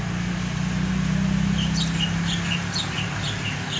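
A small bird chirping: a run of short, high notes about three a second, starting about one and a half seconds in, over a steady low hum.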